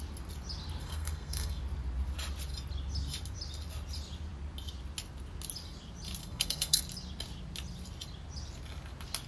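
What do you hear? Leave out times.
Metal serving spatula and fork clinking and scraping on a metal platter and china plates as pasta is dished out.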